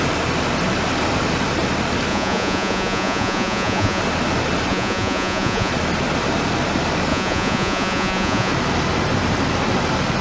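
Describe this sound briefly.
Steady, loud rush of fast-flowing floodwater.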